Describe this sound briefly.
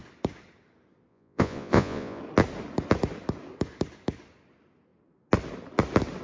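A 36-shot consumer firework cake firing.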